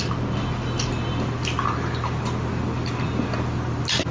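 Close-miked mouth sounds of chewing soft ice cream cake: soft wet squishes and small clicks, with one sharper click about three and a half seconds in, over a steady low hum.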